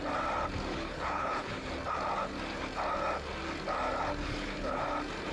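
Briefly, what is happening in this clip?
A car passing on the road.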